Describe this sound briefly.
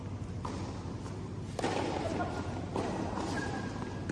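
Indoor tennis rally on a hard court.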